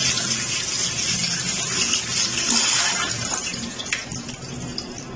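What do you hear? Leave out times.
Cold tap water running and splashing onto boiled macaroni in a steel strainer in a sink, rinsing the starch off the pasta.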